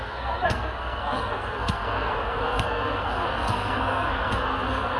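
Indistinct distant voices over a steady low outdoor rumble, with faint clicks about once a second.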